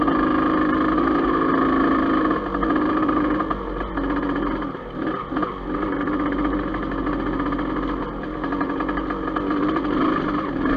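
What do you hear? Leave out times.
Dirt bike engine running while riding, heard from on the bike itself, its note rising and falling with the throttle.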